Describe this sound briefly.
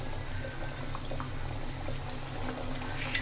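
Aloo kachori frying in oil in a kadhai over a low flame: the oil bubbles and sizzles gently around the dough, with scattered small crackles over a steady low hum.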